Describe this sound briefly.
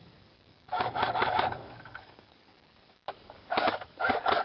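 M14-style airsoft rifle firing.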